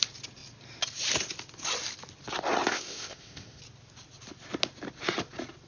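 Ribbon and a paper camellia being pulled off a cardboard gift box: a few soft rustling swishes, then a cluster of light clicks and taps as the box is handled near the end.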